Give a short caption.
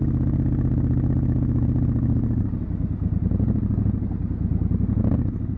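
Triumph Scrambler 1200 XC's 1200 cc parallel-twin engine, heard from the rider's seat. It runs steadily at low revs.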